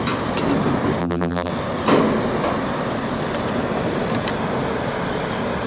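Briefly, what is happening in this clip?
Steady rush and rumble of strong wind on the microphone.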